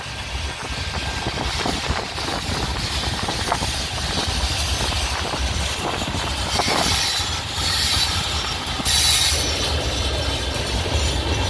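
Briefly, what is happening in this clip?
Freight train tank cars and coil cars rolling past: a steady low rumble with scattered sharp clicks and clanks of the wheels on the rails.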